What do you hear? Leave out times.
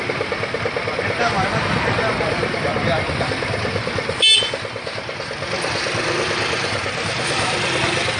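Street traffic noise.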